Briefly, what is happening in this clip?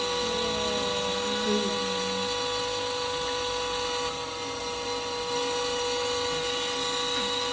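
Potter's wheel motor running at a constant speed, giving a steady whine made of several pitches while the clay is thrown into a cylinder.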